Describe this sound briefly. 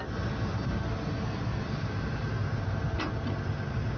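John Deere S790 combine running steadily close by, with a few sharp metallic clicks as the header's float-lock rod is worked to switch the header from rigid to float.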